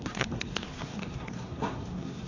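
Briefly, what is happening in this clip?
Clear plastic packaging sleeve crinkling as hands handle it, with paper brochures being moved about. The sound comes as irregular sharp crackles in clusters.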